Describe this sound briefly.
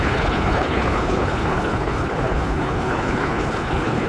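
Jet noise from a Boeing 777-300ER's GE90-115B engines at takeoff thrust, a steady loud rush through the takeoff run and climb-out.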